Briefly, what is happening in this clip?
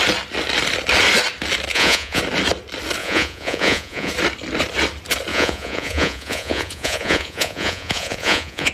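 Soft freezer frost being scraped and crunched.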